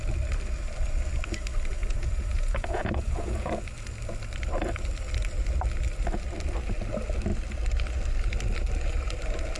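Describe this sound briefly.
Underwater sound through a submerged action camera while snorkeling.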